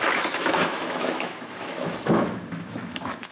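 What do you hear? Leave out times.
Plastic and foil trading-card pack wrappers crinkling and rustling in irregular bursts as packs are taken out of a hobby box, stacked and handled.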